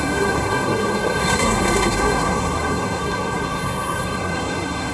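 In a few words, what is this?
ambulance siren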